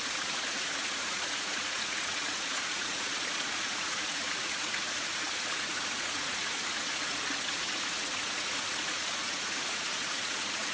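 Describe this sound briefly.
Steady rushing water.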